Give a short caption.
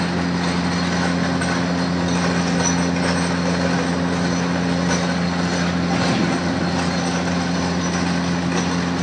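Pedestal drill press motor running with a steady hum.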